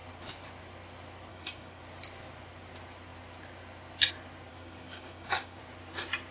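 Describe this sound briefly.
Sprue cutters snipping grey plastic model parts off the sprue.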